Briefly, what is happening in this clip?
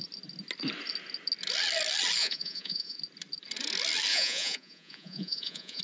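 Fishing reel being cranked in spurts, with rattling clicks and rod-handling noise, while a hooked fish pulls against the bent rod.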